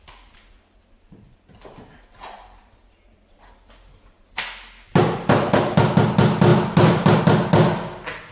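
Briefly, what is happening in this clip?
Rubber mallet tapping a large ceramic wall tile to bed it into the mortar.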